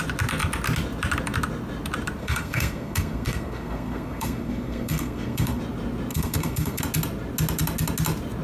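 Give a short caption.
Typing on a Noir N1v2 mechanical keyboard: quick key clacks in bursts, with short pauses between them.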